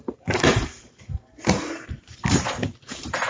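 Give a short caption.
Handling noise from a hard plastic Lokring tool case being opened and gone through: a run of sharp knocks and clicks mixed with rustling of the case's contents and papers.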